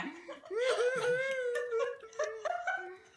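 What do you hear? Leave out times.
People laughing hard.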